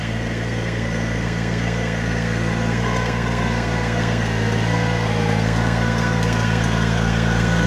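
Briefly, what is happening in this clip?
Kubota B7100 compact tractor's small three-cylinder diesel running steadily as it drives up, growing louder as it approaches.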